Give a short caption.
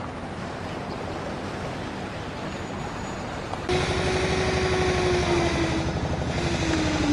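Steady outdoor noise.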